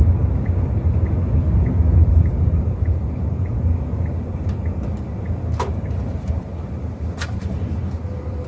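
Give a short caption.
Inside the cabin of a Tata Bolt hatchback on the move: a steady low rumble of its 1.2-litre petrol engine and tyres.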